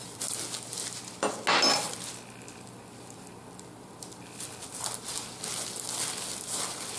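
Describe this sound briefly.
Plastic cling film crinkling and rustling under gloved hands, with a few sharp knocks of wood and utensils.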